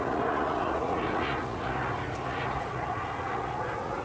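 Turbine engine of a model jet flying high overhead, heard from the ground as a steady, distant rush.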